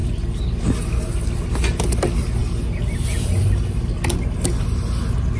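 Steady low rumble of wind on the microphone, with a few light clicks and taps as line is pulled through the trampoline's grommets and lacing.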